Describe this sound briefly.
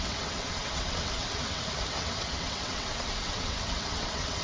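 Lamb chops sizzling inside a closed Tefal Optigrill Elite contact grill: a steady hiss with a few faint pops.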